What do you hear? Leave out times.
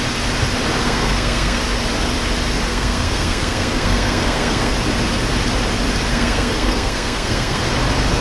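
Steady background noise.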